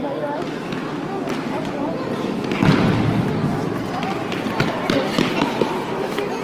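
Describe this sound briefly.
Football being kicked and bouncing on a sports-hall floor.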